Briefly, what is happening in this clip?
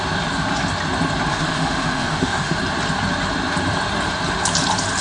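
Kitchen faucet running steadily into a sink.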